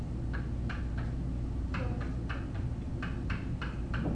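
Stylus strokes on a whiteboard as short marks are written: about a dozen brief, irregularly spaced scratches over a steady low room hum.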